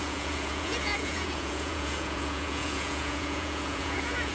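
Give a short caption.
A fire engine's motor running steadily at a constant speed while its pump feeds the hoses, a continuous low drone with a steady hum above it. People's voices talk over it on and off.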